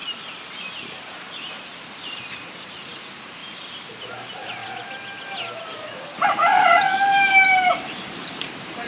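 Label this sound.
rooster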